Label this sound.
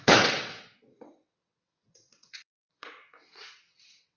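punch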